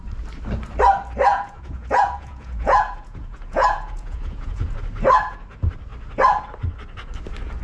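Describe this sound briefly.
A dog barking over and over in quick runs of short, sharp barks separated by brief pauses.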